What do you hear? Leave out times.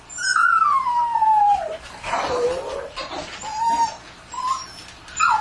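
Dogs howling at night.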